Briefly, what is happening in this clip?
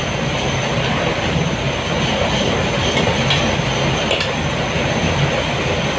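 A steady rushing noise with a low hum, broken by a few short, sharp clinks like metal cookware being knocked.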